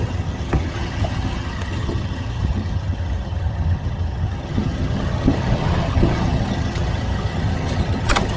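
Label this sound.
scooter engine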